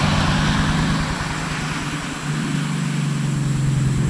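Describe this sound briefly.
Ford Mustang GT's 5.0 V8, running with an X-pipe and no mufflers or resonators, as a loud deep exhaust rumble while the car pulls away.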